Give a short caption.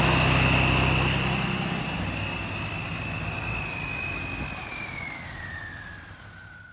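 A siren wails slowly.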